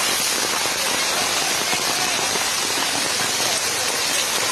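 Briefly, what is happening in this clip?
Heavy rain pouring down on a flooded street, a dense, even hiss with no break.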